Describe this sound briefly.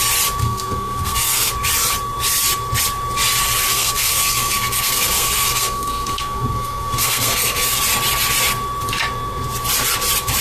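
A charcoal drawing tool rubbing and scratching across paper in quick, irregular strokes, shading a sketch.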